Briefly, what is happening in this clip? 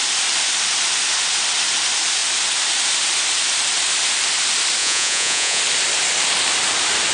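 Steady rushing of a waterfall, water pouring over a curved weir into the pool below.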